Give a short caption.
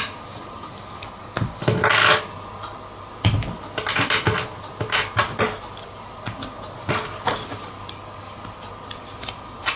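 Plastic K'nex rods, clips and connectors clicking and snapping as they are handled and pushed together, with the odd tap of a piece set down on a wooden table.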